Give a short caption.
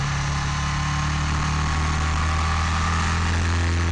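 Onboard sound of a motorcycle engine at track speed, running hard and pulling through the gears.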